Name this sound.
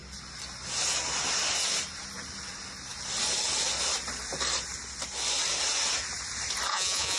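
concrete float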